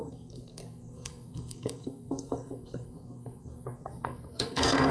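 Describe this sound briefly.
Small clicks and scrapes of plastic and metal parts as a motor brush holder is worked loose from a plastic drill housing and its wire terminal is pulled off with needle-nose pliers.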